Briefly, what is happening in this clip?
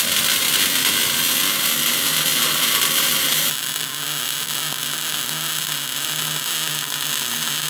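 MIG/MAG welding arc running on Migatronic's Intelligent Arc Control, a modified short arc, while a root pass is welded downhill on a steel pipe joint: a steady hiss whose tone shifts slightly several times.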